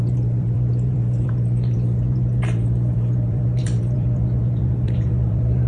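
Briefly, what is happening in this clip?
Steady low hum of running aquarium equipment, with a few faint scattered clicks and drips over it.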